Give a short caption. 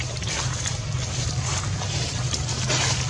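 Outdoor background noise: a steady low rumble with many brief rustles and soft crackles scattered through it.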